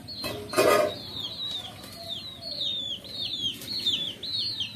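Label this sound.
bird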